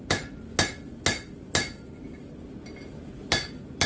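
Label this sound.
hammer on anvil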